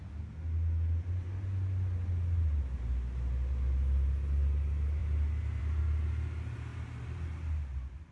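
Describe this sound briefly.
Traffic on a wet street.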